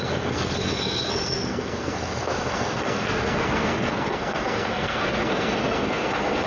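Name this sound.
diesel locomotive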